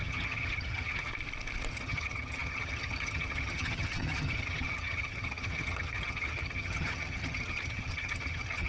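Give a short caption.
Mountain bike rolling fast down a rocky dirt trail: tyres crunching over loose stones and the bike rattling, with sharp knocks as it jolts over rocks, and a steady high buzz.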